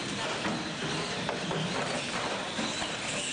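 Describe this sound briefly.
Radio-controlled monster trucks racing on a concrete floor: a wavering high motor-and-gear whine with the rattle and clatter of the trucks and tires throughout.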